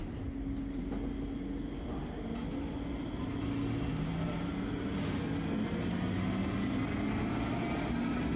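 Cologne Stadtbahn light-rail car in motion, heard from inside the car: a steady low rumble with the whine of the electric traction motors. The whine rises slowly in pitch and the sound grows louder as the car picks up speed after leaving a stop.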